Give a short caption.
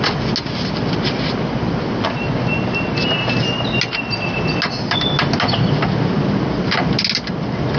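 Hand tools clicking and clinking against metal in scattered, irregular sharp clicks during work on a pickup's front differential plugs.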